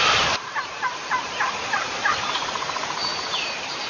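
Wild turkeys calling faintly in the distance: a run of about seven short, evenly spaced notes, then a brief rapid rattle.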